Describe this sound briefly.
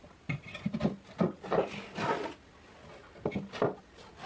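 Box-jointed pine 2x4 frame pieces handled and fitted together on a workbench: a string of irregular wooden knocks and clunks with short rubbing scrapes as the pieces are set down and pushed into each other.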